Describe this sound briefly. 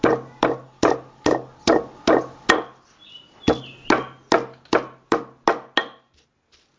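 Stone pestle pounding grated young coconut with a roasted chili and spice paste on a stone mortar (ulekan and cobek), crushing the coconut into the seasoning.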